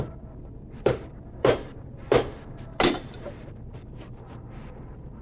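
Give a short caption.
Sharp knocks on a leather shoe held on a cobbler's iron last.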